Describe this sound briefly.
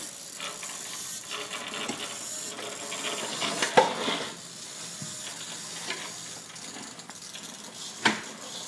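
Venom Creeper RC rock crawler's small electric drivetrain whirring faintly as it crawls, with a few sharp knocks of tyres and chassis against the course boards.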